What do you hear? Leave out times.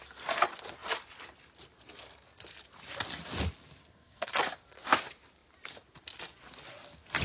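Shovel blade cutting and scraping into earth, with loose soil thrown off the blade.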